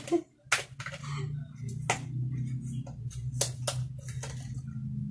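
Fingernails picking at the tape on a small cardboard box and handling it, giving a few sharp, irregular clicks and ticks over a faint steady low hum.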